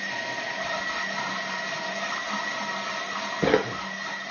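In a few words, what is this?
food processor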